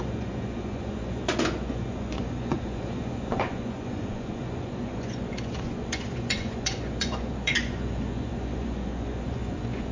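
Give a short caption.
Metal spatulas clinking and scraping on a chilled ice cream mixing plate as ice cream is worked, with sharp clinks at irregular intervals over a steady low hum.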